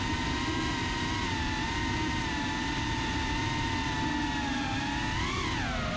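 FPV quadcopter's brushless motors and propellers whining at a steady pitch over a low rushing noise; near the end the whine dips and swings back up as the throttle changes.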